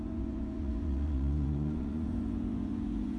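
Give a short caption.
Secomak CS8 siren sounding a steady, low chord of several tones whose pitch sags very slowly.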